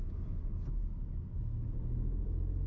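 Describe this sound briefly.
Cabin sound of a 2021 Toyota Aygo's 1.0-litre three-cylinder VVT-i engine under way, with engine pitch climbing and dropping repeatedly as it accelerates and shifts, over steady low road rumble.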